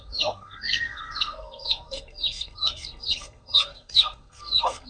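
Birds calling in the background: short sharp calls repeating about two to three times a second, with one longer call that rises and falls about a second in.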